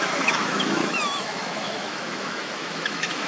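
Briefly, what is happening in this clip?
Steady rushing outdoor background noise.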